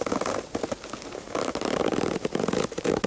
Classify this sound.
Sound effects > Objects / House appliances